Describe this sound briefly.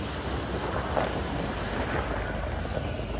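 Toyota Hilux pickup truck fording a shallow rocky river.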